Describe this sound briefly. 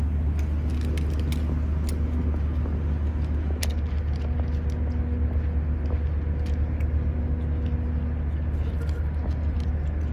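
A steady low machine hum throughout.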